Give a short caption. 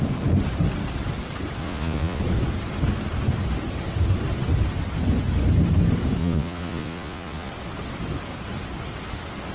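Steady rain with rolling thunder.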